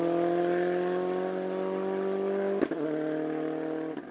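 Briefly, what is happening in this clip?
Two hillclimb race cars accelerating hard uphill one after the other. Each engine's pitch climbs and drops back at quick upshifts before fading away.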